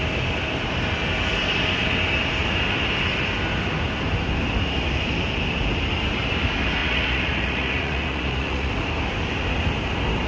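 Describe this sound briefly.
Piper PA-23-250 Aztec twin-engine plane climbing out after takeoff, over a steady rush of distant traffic noise.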